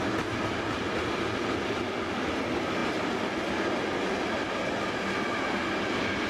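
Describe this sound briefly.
Container freight train passing close by behind an electric locomotive: steady wheel and rail noise of the wagons rolling past, with faint high ringing tones over it.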